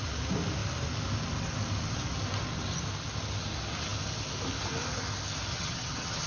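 Masala gravy sizzling steadily in a nonstick kadai as fried prawns are tipped in and stirred with a wooden spatula.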